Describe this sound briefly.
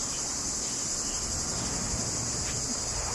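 A steady high insect chorus with scattered short bird chirps throughout.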